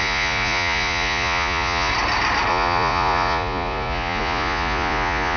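Heavy 8x8 military truck carrying a multiple rocket launcher, its engine running steadily as it moves slowly. The sound dips slightly a little before halfway through.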